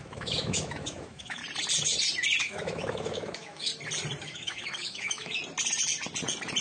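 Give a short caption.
A flock of budgerigars chirping and chattering, many high calls overlapping without a break.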